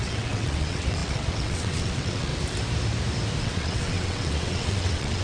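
Pileated woodpecker pecking at a tree trunk: faint, irregular taps spaced a fraction of a second to a second apart, over a low outdoor rumble.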